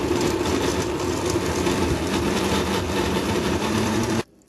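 Electric countertop blender running, roughly crushing chopped peppers and onions in its glass jar. It switches on with a steady motor hum and cuts off abruptly after about four seconds.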